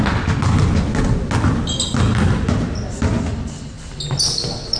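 A basketball bouncing on a hardwood gym floor as the shooter dribbles at the free-throw line: a run of sharp bounces that thins out after a couple of seconds, with a few short high squeaks around the middle and near the end.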